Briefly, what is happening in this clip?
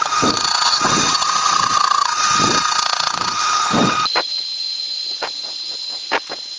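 A power drill spinning a brazed diamond core bit, grinding into hard polished porcelain tile: a steady whine over gritty grinding.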